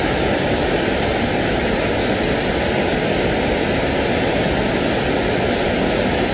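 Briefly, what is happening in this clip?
Steady, even rushing noise of the white-noise kind played to soothe a crying baby to sleep, with no drops, clicks or changes in level.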